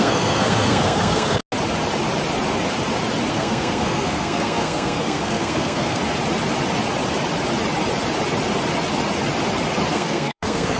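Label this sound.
river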